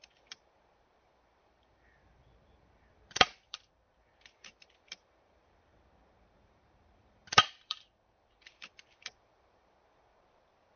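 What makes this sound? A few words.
air rifle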